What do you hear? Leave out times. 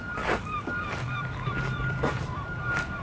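Outdoor ambience: birds calling over a steady high-pitched tone, with scattered clicks.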